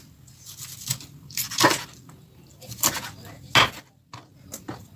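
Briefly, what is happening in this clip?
Kitchen knife cutting up a raw chicken on a wooden cutting board: scraping and tearing of meat and skin, with several sharp knocks of the blade striking the board.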